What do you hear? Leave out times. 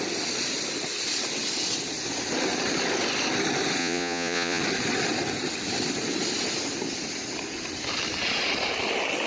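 A board riding in a halfpipe: a steady rushing, scraping noise that rises and falls in waves.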